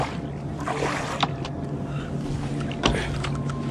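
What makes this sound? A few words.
boat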